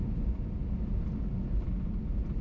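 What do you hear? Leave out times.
Airbus A320 cabin noise while taxiing: a steady low rumble from the engines at low power and the aircraft rolling on the ground, with a faint steady tone and a few light ticks.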